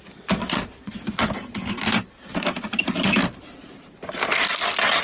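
A plastic toolbox being handled and opened: several sharp clicks and knocks from its latches and lid, then a second or so of clattering rattle near the end.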